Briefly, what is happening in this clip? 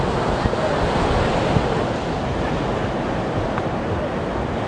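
Ocean surf washing and breaking over a rocky shoreline, a steady rush, with wind buffeting the microphone.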